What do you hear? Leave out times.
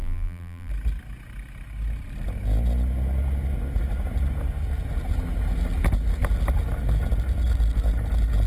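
ATV engine running while riding a dirt trail.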